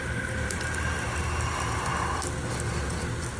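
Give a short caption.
Palette knife mixing thick paint on a palette: faint soft squishing and scraping, with a couple of sharp clicks.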